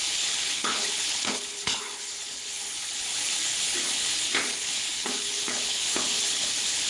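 Raw chicken pieces sizzling in hot oil with ginger-garlic paste in a large metal pot, a steady frying hiss. A metal spatula stirs the chicken and scrapes and knocks against the pot about eight times, each stroke ringing briefly off the metal.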